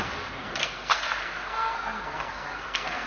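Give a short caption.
Ice hockey play.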